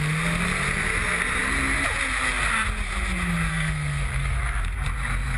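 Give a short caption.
Toyota Celica GT-Four ST185's turbocharged four-cylinder engine driven hard, the revs climbing and dropping again and again as the car accelerates, shifts and slows between corners. Heavy wind and road rush over the bumper-mounted microphone.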